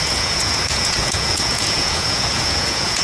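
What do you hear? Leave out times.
Campfire crackling with scattered sharp pops over a steady hiss, and a constant high chorus of crickets.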